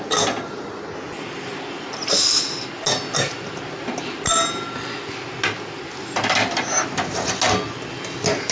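A stainless steel pressure cooker being opened after the pressure has dropped: the weight valve is lifted off and the lid handles are worked, giving scattered metal clicks and knocks. There is a brief hiss a little over two seconds in, and one sharp knock about halfway through with a short ring after it.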